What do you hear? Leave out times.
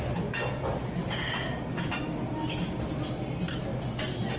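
Buffet serving-line ambience: scattered metallic clinks and taps of serving utensils on steel steam-table pans over a steady low hum.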